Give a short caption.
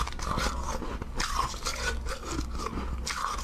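Close-miked biting and chewing of packed shaved ice: a continuous stream of crisp crunches and crackles over a steady low hum.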